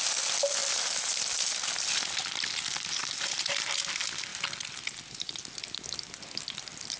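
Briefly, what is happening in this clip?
Eggs frying in fat in a cast-iron skillet, a steady crackling sizzle full of small pops.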